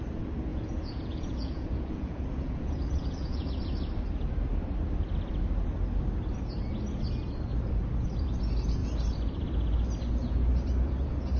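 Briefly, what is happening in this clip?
City park ambience: a steady low rumble of distant traffic with small birds chirping now and then.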